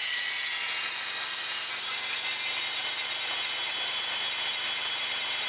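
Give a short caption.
Logosol band sawmill running steadily on its engine while its band blade cuts points on square larch fence posts pushed through by hand. The cutting note shifts now and then as the wood is fed into the blade.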